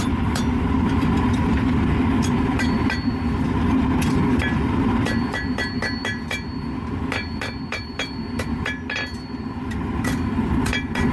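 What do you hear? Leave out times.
Hand hammer striking hot steel on an anvil, each blow ringing briefly.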